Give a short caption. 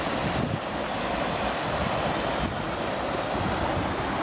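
Muddy floodwater rushing and churning down a stony wadi bed in spate, a steady loud rushing of water.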